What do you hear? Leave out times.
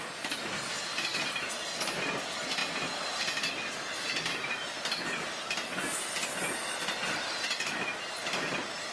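CSX freight locomotive's air horn sounding a chord for the grade crossing.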